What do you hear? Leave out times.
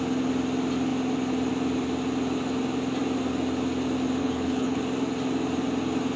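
Steady mechanical hum at a constant low pitch, unchanging throughout.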